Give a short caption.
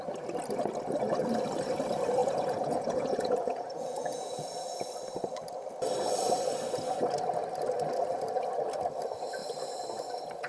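A scuba diver breathing through a regulator underwater.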